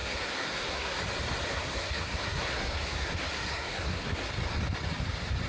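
Steady rushing of a tall waterfall plunging into its pool, with wind buffeting the microphone in low gusts that grow stronger near the end.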